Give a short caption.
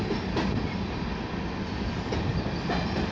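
CN freight train's covered hopper cars rolling past, wheels rumbling and knocking over the rail joints.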